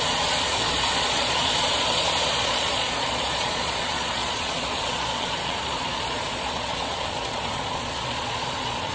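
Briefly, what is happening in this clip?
Orange juice and beef sizzling in a hot non-stick skillet as orange halves are squeezed over it by hand.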